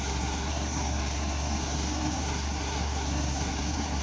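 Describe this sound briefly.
Mahindra 575 DI XP Plus tractor's four-cylinder diesel engine running steadily while pulling a cultivator through the soil under load.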